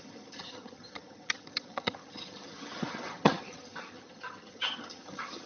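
Soft irregular clicks and slurps of small animals drinking milk: a kitten lapping from a plate and a baby macaque sucking on a feeding bottle, with one louder click about halfway through.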